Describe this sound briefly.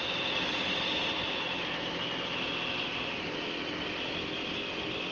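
Motorcycle engine running steadily at cruising speed, with wind and road noise over the helmet or bike camera.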